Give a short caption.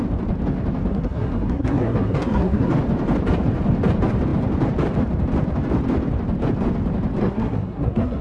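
Heavily distorted, clipped audio of a TV-logo clip run through a 'G Major 7' effect, reduced to a dense, harsh crackling roar with no clear tune or voice.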